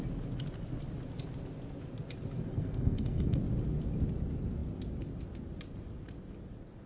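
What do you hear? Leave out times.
A low, steady rumble with scattered faint ticks, slowly fading out.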